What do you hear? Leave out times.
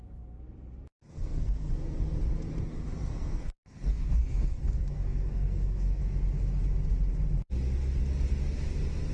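Low engine and traffic rumble inside a car waiting in traffic.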